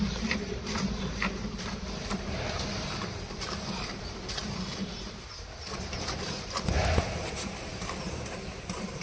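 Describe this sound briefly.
Hand milking of a cow: jets of milk squirted from the teats into a steel bucket in a quick, uneven train of short splashes. A bird calls in the background.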